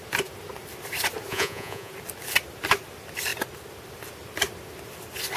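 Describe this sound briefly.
1992 Upper Deck baseball cards being flipped one by one through a stack in the hands.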